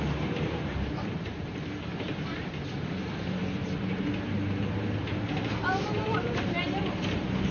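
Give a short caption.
Cabin noise inside a moving city bus: the engine and drivetrain run steadily.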